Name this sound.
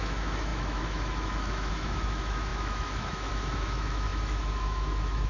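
truck engine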